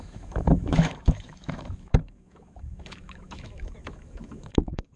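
GoPro camera knocking and thumping against the boat as it is jarred loose and nearly goes overboard: a quick run of hard bumps between about half a second and two seconds in, then a few lighter clicks near the end, over the sound of water against the hull.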